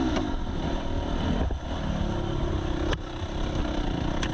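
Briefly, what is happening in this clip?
Dirt bike engine revving and easing off as it is ridden up a rough trail.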